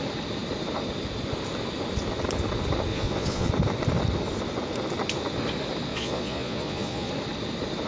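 Eggs frying in a small camping pan over a gas canister stove: a faint steady sizzle with scattered small pops and crackles.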